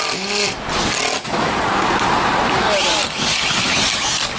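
People's voices talking outdoors, with a quick run of sharp taps or knocks about three seconds in.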